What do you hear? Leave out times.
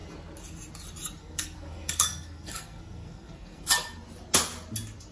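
Stainless-steel kitchen utensils clinking against a steel kadai and bowls, several separate sharp clinks.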